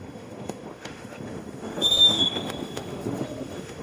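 A referee's whistle blown once: a short, shrill blast about two seconds in.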